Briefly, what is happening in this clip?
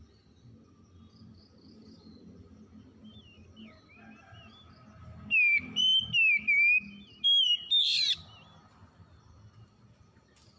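Oriental magpie-robin singing.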